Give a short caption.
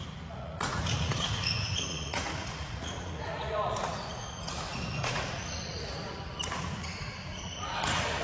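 Badminton rally in a large sports hall: sharp smacks of rackets hitting the shuttlecock, with short high squeaks of court shoes on the wooden floor and footfalls.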